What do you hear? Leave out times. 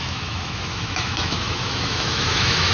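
Light metallic clicks and scraping from a small hand tool worked around the valve base of a truck inner tube, over a steady low hum.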